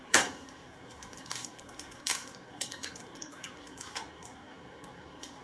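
A raw egg dropping into toilet bowl water with one loud splash about half a second in, followed by a few small scattered drips and plops.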